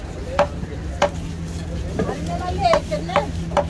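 Heavy long-bladed knife chopping through a mahi mahi fillet into a wooden log chopping block: five sharp knocks, two spaced out in the first second and a half, then three in quick succession near the end.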